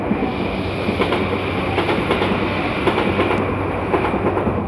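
Tokaido Shinkansen N700-series train passing: a steady rush of wheel and air noise peppered with rapid small clicks, dying away near the end.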